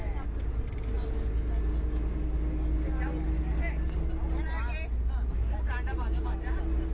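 Steady low rumble of a road vehicle running, with people's voices speaking on and off over it.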